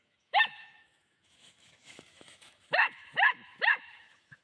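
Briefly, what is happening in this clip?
Small dog barking in play with short, sharp barks that drop in pitch.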